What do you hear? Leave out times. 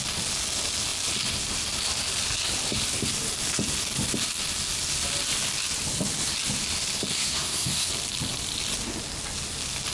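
Scrambled eggs sizzling in a non-stick frying pan, stirred with a wooden spatula that scrapes and taps against the pan now and then.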